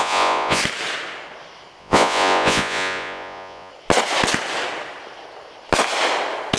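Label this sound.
fireworks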